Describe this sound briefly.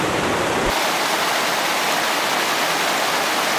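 Steady rush of a rocky river flowing over boulders.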